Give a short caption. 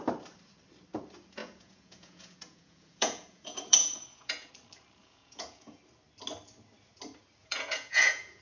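Small metal parts clinking and knocking.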